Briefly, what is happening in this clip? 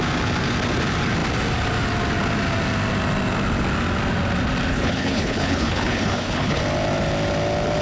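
Steady road and engine noise of a car on the move.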